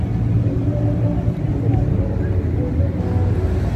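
Outdoor city ambience: a steady low rumble with indistinct voices of people around.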